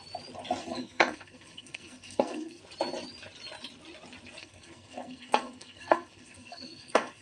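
Shrimp frying in a little oil in a wok, with a spatula knocking and scraping against the pan about seven times at uneven intervals as the shrimp are turned.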